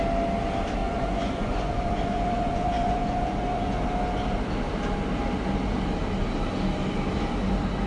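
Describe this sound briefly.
Tokyo Metro 02 series subway car heard from inside while running: a steady rumble of wheels on rail under a motor whine that drifts slightly in pitch, with light rail-joint clicks.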